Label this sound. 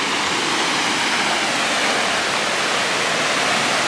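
waterfall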